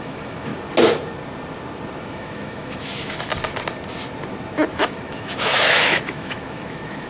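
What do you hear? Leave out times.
Intermittent handling sounds from hands moving a styrofoam packing block and the printed sheet lying on it: scattered rustles and scrapes.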